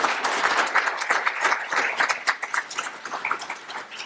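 Audience applauding, the clapping thinning out and getting quieter toward the end.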